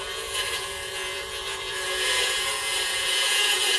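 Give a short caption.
Small benchtop mini table saw running with a steady motor whine while its blade rips through a thin wooden board, a loud rasping cutting noise that swells and falls with the feed.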